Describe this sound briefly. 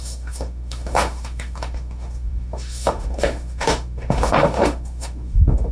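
A deck of oracle cards being shuffled by hand: irregular quick flicks and slaps of cards against each other, with cards drawn and laid down.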